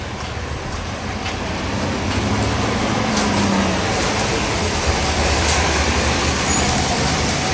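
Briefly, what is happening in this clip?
A heavy vehicle in street traffic.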